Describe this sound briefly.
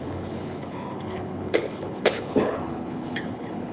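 A metal palette knife scrapes and clinks against a ceramic serving plate while smoothing whipped cream on a cake.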